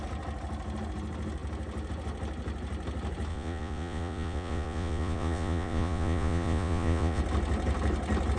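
Bajaj Pulsar 200's single-cylinder four-stroke engine idling, getting gradually louder, with a light tappet tick still in it just after its valve clearance was set. The owner attributes the ticking to valve clearance and finds it much reduced now.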